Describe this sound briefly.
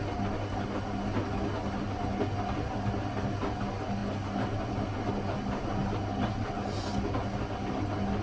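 Hoover Zodiac 12 front-loading washing machine running mid-cycle: a steady motor hum as the drum turns the load.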